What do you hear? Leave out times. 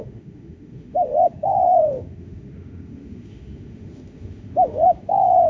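Spotted dove cooing.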